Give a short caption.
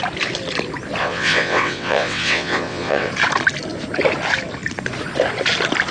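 A person wading through flood water, the legs sloshing and splashing irregularly with each stride.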